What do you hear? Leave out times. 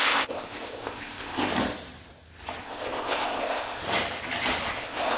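Red cordless drill with a paddle mixer stirring mortar in a plastic bucket.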